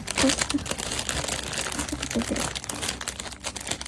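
Thin clear plastic packaging bag crinkling as hands handle it, a continuous crackle of many small rustles with a louder crackle near the end.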